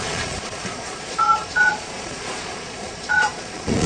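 Mobile phone keypad dialing tones: three short two-note beeps as number keys are pressed. Two come close together about one and a half seconds in and a third near the end.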